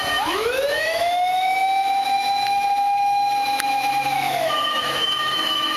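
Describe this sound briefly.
Japanese fire truck's siren wailing.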